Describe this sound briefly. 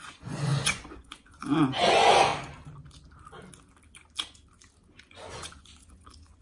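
Close-up chewing and biting of crispy fried chicken.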